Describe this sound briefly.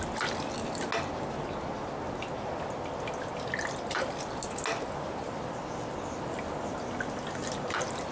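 Homemade bamboo shishi-odoshi (deer scarer) fountain working.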